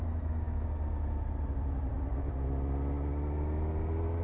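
Suzuki GSX-R1000 K2's inline-four engine running under way, its pitch sagging slightly and then rising steadily from about halfway as the bike accelerates, over a steady low rumble.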